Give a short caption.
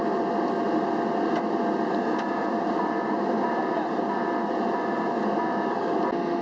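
An engine running at a constant speed with a steady droning hum.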